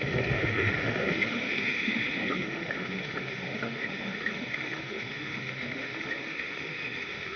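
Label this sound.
scuba bubbles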